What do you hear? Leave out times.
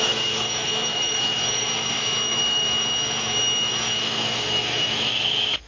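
Table saw running and ripping a PVC (Azek) trim board lengthwise.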